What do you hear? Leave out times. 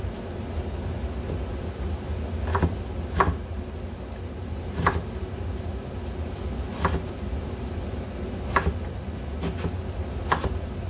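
Kitchen knife cutting Korean radish into strips on a wooden cutting board.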